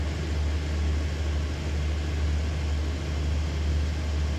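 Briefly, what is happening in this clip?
Hitachi diesel-electric locomotive no. 4512 idling steadily with the train standing still: an even, low engine hum.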